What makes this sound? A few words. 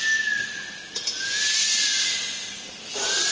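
human breath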